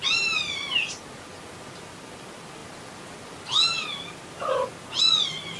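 A kitten meowing: three high, arching calls, each under a second long, with a short lower sound between the last two.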